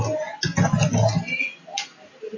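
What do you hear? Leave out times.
Computer keyboard typing in quick runs of keystrokes.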